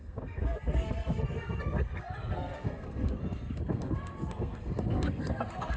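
Crowd of spectators in the stands: many voices talking and calling out at once, none clearly worded.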